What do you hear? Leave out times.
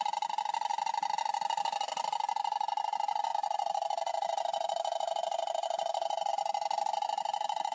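Homemade tin-can toy water wheel spinning under a jet of water, giving off a steady whirring hum as the rod turns in the can, with water splashing.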